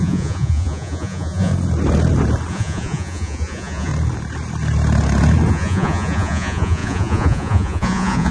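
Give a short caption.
Motorcycle engines revving as the bikes pull away over wet, muddy ground.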